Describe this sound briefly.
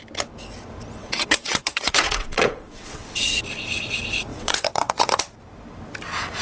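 Paper and card being handled and torn.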